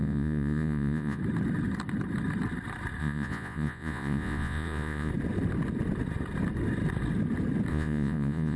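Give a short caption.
BMW GS adventure motorcycle running along at steady speed, its engine drone mixed with wind rushing over the camera's microphone.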